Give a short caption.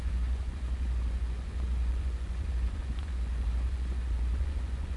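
Steady low hum with faint hiss, unchanging throughout: the background noise of an old film soundtrack.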